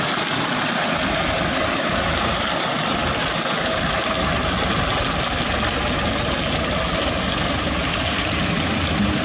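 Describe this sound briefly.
Heavy diesel engines of a crawler excavator and dump trucks running.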